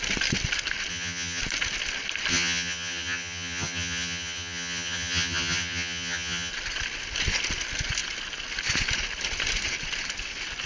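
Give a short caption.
Mountain bike rolling fast down a rocky dirt singletrack: a steady rushing hiss of tyres and riding, broken by frequent irregular knocks and rattles as the wheels hit stones.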